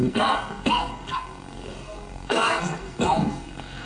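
A man coughing and clearing his throat near a microphone, in short bursts, the loudest cough about two and a half seconds in.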